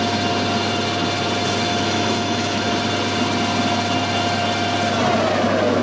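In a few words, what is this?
lathe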